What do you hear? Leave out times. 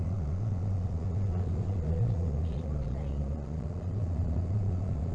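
Volvo B9TL bus's diesel engine heard from inside the lower deck, pulling hard.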